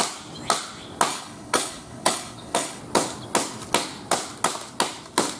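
Hammer repeatedly striking an iPad's shattered glass screen on asphalt: a steady run of sharp blows, about two a second, getting slightly quicker toward the end.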